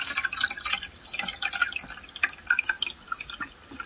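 Water dripping and splashing irregularly into a clear plastic water tank as it is filled from a jug, faint small splashes rather than a steady stream.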